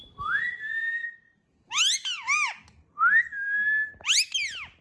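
Indian ringneck parakeet calling: twice, a whistle that slides up and then holds, each followed by a pair of short, sharp rising-and-falling calls.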